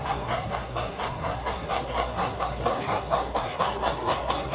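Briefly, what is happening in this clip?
Sound-equipped HO-scale model steam locomotive chuffing with a steam hiss, in rapid, even beats as it runs past, over a low steady hall hum.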